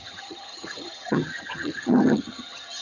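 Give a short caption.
Sealed, wrapped cardboard trading-card boxes handled on a table: scattered short crinkles, taps and scrapes.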